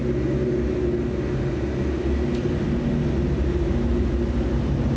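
Supercar engines running steadily at low revs inside a pit garage, the nearest an Audi R8's V10 as the car rolls slowly through.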